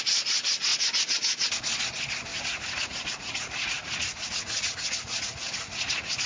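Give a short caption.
Sandpaper hand-sanding cured body filler on a car door.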